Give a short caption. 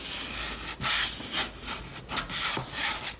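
Bone folder rubbing over paper to crease and smooth it down onto an album cover.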